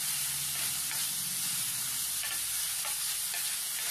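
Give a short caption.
Ground meat, onion, bell pepper and tomato sizzling in a metal pan while a wooden spoon stirs and scrapes through it, with frequent small knocks of the spoon against the pan.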